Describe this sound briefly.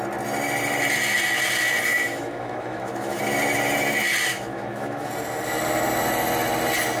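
Wood lathe spinning a large wooden mortar blank while a hand-held turning chisel cuts into it. Under the lathe's steady hum.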